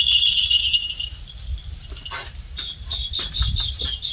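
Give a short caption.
Steady high chirping in the background, with a few light clicks and rustles.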